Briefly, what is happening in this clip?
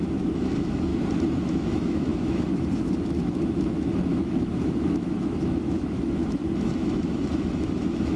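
Steady cabin rumble inside a Boeing 747-400 on approach: airflow and its four Rolls-Royce RB211 turbofans heard from a window seat over the wing, with flaps extended.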